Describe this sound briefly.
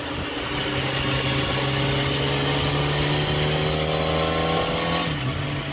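2009 Yamaha FZ1's 998 cc inline-four revving up on a dyno through its aftermarket exhaust. The engine is run repeatedly during ECU tuning.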